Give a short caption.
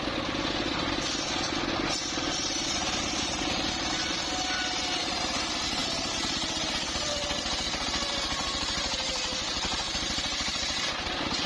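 Homemade engine-driven circular saw ripping a teak log lengthwise: the motor runs steadily while the big blade cuts through the wood.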